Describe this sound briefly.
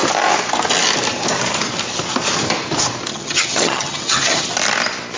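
Cardboard boxes being handled, folded shut and set down on a work table: a run of irregular knocks, scrapes and rustles.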